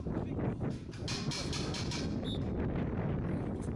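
Wind buffeting the camera microphone, a loud, uneven low rumble with gusts. A short high note sounds about two and a half seconds in.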